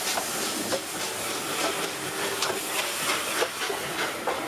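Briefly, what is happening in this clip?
Bulleid West Country Class Pacific steam locomotive No. 34007 'Wadebridge', a three-cylinder engine, working a train.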